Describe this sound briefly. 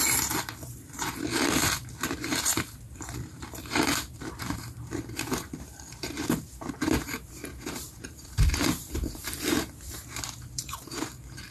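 Thin flaky freezer frost being crunched and chewed in the mouth: irregular crisp crunches with short pauses between bites.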